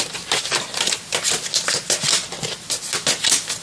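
A tarot deck being shuffled by hand: a run of irregular, quick card snaps and flicks.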